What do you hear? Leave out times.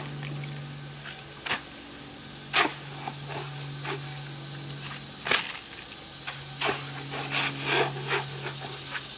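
A hoe and a shovel scraping and chopping through wet concrete mix, with many short sharp scrapes and knocks of the metal blades.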